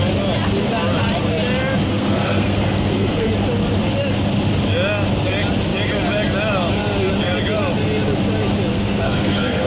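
Steady drone of a jump plane's engines heard inside the cabin in flight, with people's voices talking over it.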